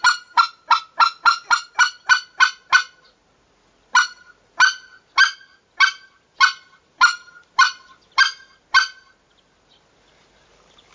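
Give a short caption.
Short-reed goose call blown to imitate a white-fronted goose's clucking.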